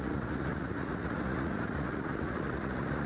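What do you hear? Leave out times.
Car accelerating.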